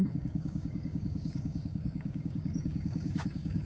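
A small engine running steadily out of sight, a faint, low, rapid and even putter.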